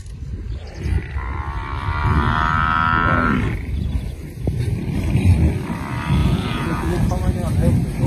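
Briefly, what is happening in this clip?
Lions growling as a pride attacks a Cape buffalo, over a dense low rumble.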